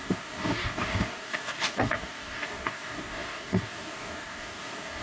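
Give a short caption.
Scattered light knocks and clicks of wooden pieces and hand tools being handled on a workbench.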